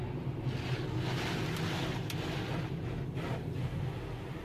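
Touchless automatic car wash spraying rinse water over the car, heard from inside the cabin. A rush of spray hits the roof and windshield about a second in and lasts a couple of seconds, with two sharp ticks, then a shorter second rush, all over a steady low hum.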